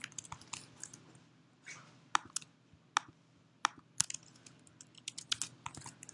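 Typing on a computer keyboard: scattered, irregular keystrokes with short pauses between them, a quick cluster near the end.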